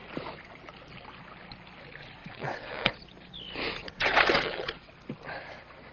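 Water splashing in several short bursts as a hooked bass thrashes at the surface while being reeled in. The loudest splash comes about four seconds in.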